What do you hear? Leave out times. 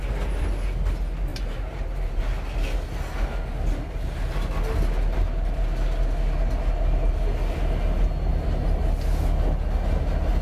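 Covered hopper cars of a long freight train rolling past: a steady rumble of wheels on rail with scattered clacks.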